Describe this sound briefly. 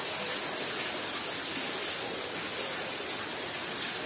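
Water falling in many thin streams like rain onto mossy rocks and a pool, a steady rushing splash.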